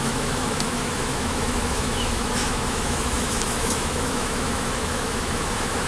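Asian honeybees (Apis cerana) from an opened mini mating nuc buzzing steadily as a colony.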